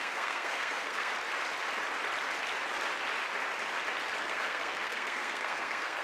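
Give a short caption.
Theatre audience applauding, a dense, steady clapping that holds at the same level throughout.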